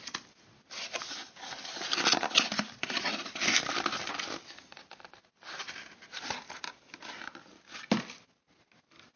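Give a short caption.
Packaging crinkling and rustling as eyeglasses are unpacked and handled, in irregular bouts separated by quieter pauses, with a few sharp clicks.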